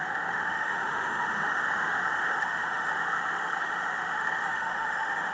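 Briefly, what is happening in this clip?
Dirt modified race car's engine heard from its onboard camera, running steadily at moderate speed in traffic.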